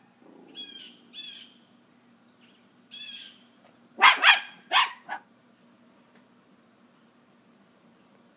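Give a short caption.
A corgi barking sharply up at a cat, in short bursts of one to three barks, about six bursts spread through the stretch.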